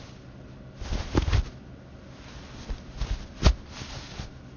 Sound effects > Other
Ruffling Clothing Foley
I recorded myself ruffling and generally interacting with a heavy hoodie - it is a long clip with many performances.